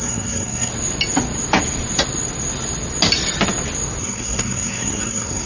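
Axe blows on an old Ford Thunderbird's body: scattered sharp knocks, the loudest about three seconds in, over a steady high-pitched drone.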